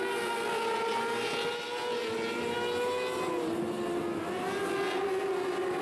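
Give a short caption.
Several 600cc micro sprint cars racing, their motorcycle engines running at high revs, the overlapping engine notes rising and falling as the cars lift and accelerate through the turns.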